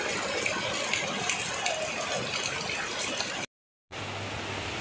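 Heavy rain splashing into fast-flowing muddy runoff, with small spattering drops and a spout of water pouring into the flow. Breaks off into a moment of silence about three and a half seconds in, then a steady hiss of rain on trees.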